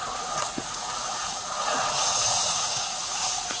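A person blowing a long breath into the mouthpiece of an evidential breath-testing machine: a steady hiss of air that swells about one and a half seconds in and eases near the end.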